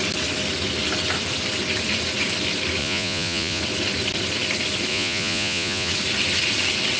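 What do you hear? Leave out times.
Oil sizzling steadily as eggplant slices topped with minced fish shallow-fry in a pan.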